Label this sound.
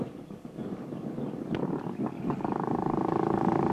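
motorcycle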